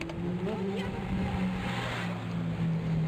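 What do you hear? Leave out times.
Motorcycle engine accelerating.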